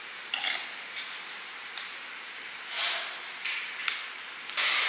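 Soft rustles and a couple of small sharp clicks from jewelry, its gift boxes and packaging being handled, over a faint steady hiss. Near the end a louder steady hiss starts.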